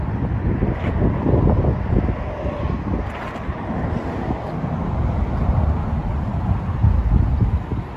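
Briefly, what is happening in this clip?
Wind buffeting the phone's microphone, a low rumble that rises and falls.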